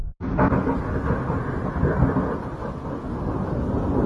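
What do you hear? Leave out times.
Thunder rumbling continuously.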